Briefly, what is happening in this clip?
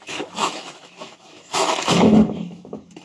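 Paper mailer parcel being torn open by hand: irregular ripping and crinkling of the paper wrapping.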